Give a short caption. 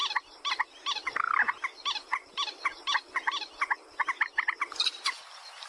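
Calls of rail-family waterbirds, purple swamphen and common moorhen, in a bird-lure recording: a steady run of short, sharp clucks and squawks.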